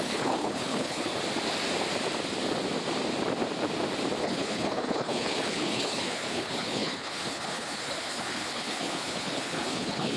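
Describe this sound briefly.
Small sea waves breaking and washing up onto a shell-and-pebble beach in a steady wash of surf, with wind buffeting the microphone.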